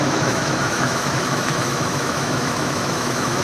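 High-powered countertop blender running steadily at speed, puréeing roasted tomatoes, onion, chilies and chicken broth into a smooth liquid.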